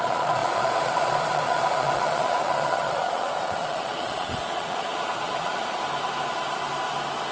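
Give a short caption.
A few scattered clicks and taps.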